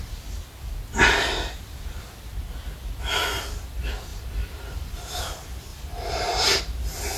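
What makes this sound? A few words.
breathing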